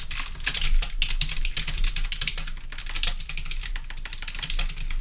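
Typing on a computer keyboard: a quick, uneven run of key clicks as a short sentence is typed.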